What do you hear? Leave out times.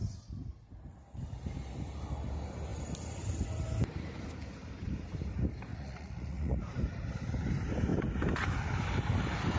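Heavy diesel trucks driving past one after another.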